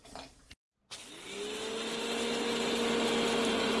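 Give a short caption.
A few light clicks and knocks.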